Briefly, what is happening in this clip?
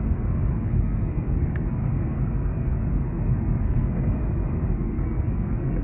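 Steady low rumble of road and tyre noise inside a car's cabin while it cruises on the interstate.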